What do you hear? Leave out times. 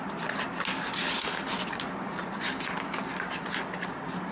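Hands flicking through Australian polymer banknotes and a clear plastic binder envelope.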